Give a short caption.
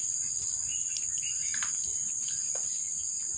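A steady, high-pitched insect drone, with scattered small clicks and ticks from kittens eating shredded chicken off a plastic tray.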